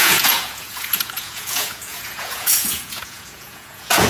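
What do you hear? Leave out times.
Metal engine parts being handled.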